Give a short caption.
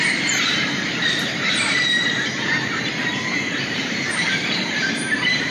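Rainforest dawn chorus: many birds chirping and calling at once over a steady background din.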